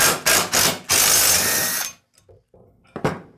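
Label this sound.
impact driver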